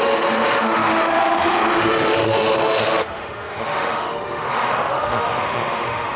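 Four chainsaw-based two-stroke engines of a large model B-29 bomber running in flight, a steady buzz of several overlapping engine tones. A little over three seconds in the sound drops sharply in level and goes on fainter.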